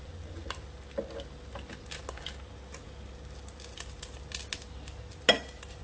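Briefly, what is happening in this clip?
Tongs clicking and scraping against aluminium foil and the air fryer basket while salmon fillets are turned, with the foil crinkling, over a steady low hum.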